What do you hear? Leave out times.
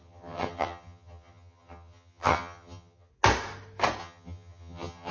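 Plastic snap-fit clips of an all-in-one computer's rear cover popping loose and the plastic panel clacking as it is pulled apart by hand: a string of irregular sharp clicks and snaps.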